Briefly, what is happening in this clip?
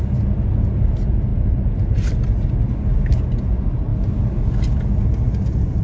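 Steady low rumble of tyre and engine noise heard inside a car cabin while driving on a highway.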